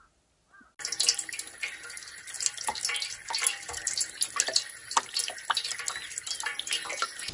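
Meltwater dripping off icicles into a plastic basin: irregular drips and small splashes that start about half a second in.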